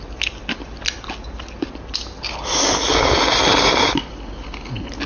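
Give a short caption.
Close-miked eating of kimchi and ramyun noodles: wet chewing with many small mouth clicks.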